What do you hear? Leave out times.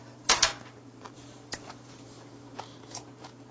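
Close-miked chewing of a bite of roe-filled squid (komochi yariika): soft, scattered mouth clicks and smacks over a steady low hum.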